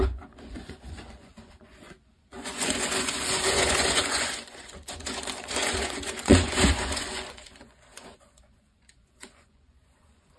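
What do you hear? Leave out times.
A cardboard shoebox and its tissue paper being handled by gloved hands.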